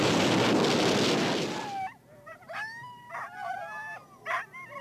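The rumble of an artillery blast dying away over about two seconds, then a dog whimpering in short, high whines that bend up and down.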